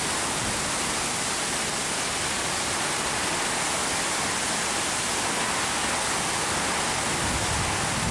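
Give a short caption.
Torrential storm rain pouring down as a loud, steady hiss.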